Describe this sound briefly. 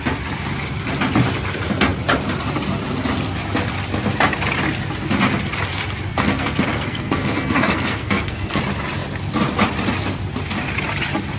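Crackers being roasted in hot sand inside a metal drum over a wood fire, stirred with a metal rod: a steady rain-like hiss of sand, thick with small clicks and rattles as the crackers tumble.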